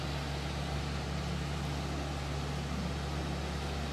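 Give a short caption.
A steady low engine drone runs throughout, with a pitch band just above it that wavers, under an even wash of noise.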